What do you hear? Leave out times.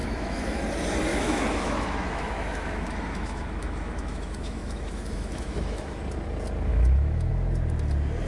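Mazda MX-5 NC roadster's four-cylinder engine accelerating with the top down.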